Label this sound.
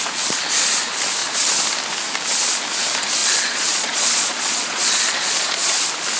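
broom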